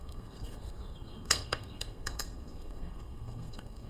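Sharp plastic-and-metal clicks from a trailer-plug harness housing worked by hand as its retaining clips are pushed to free the metal bracket. There is a quick run of about five clicks in the middle and a few fainter ticks around them.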